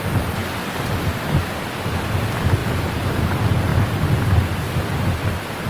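Strong gusty wind buffeting the microphone: a deep fluttering rumble over a steady rushing hiss, swelling again about five and a half seconds in.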